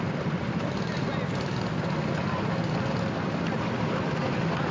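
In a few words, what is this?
go-kart engine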